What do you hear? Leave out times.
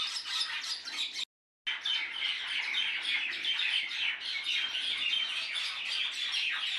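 A flock of birds chattering and squawking densely and without pause.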